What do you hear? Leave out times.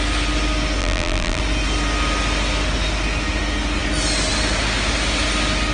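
Steady hum of running machinery.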